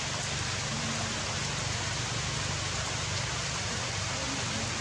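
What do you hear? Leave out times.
Steady rain falling on dense forest foliage, an even hiss with a few faint drop ticks.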